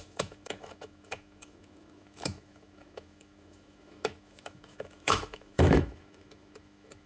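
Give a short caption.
Metal parts and tools knocking and clattering on a workbench as a Bosch GSH 11 E demolition hammer is stripped down.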